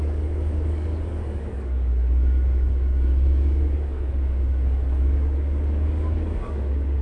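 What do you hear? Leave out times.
Diesel engine of a Caterpillar 140M motor grader running steadily as the machine drives down a dirt road toward the listener and grows nearer.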